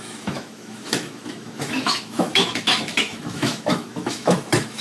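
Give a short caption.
A run of faint, evenly spaced clicks.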